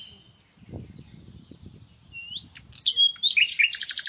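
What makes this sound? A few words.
bird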